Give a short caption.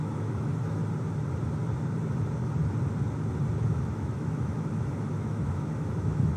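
Steady low rumbling background noise of a room, even and unchanging, with no speech.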